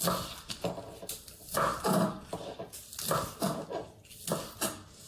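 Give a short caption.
A knife chopping bok choy on a wooden cutting board.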